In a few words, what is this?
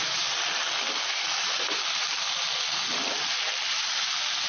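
frying food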